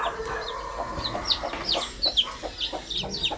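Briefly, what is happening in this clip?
Newly hatched chicks peeping.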